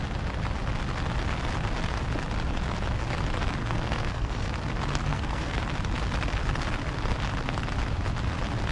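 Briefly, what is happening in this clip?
Steady rain falling on wet pavement, an even hiss and patter.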